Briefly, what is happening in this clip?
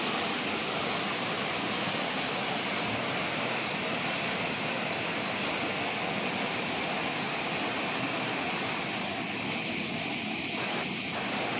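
Fast brown floodwater rushing and churning as whitewater over rapids: a steady, loud rush of a strong current in a river swollen by flooding.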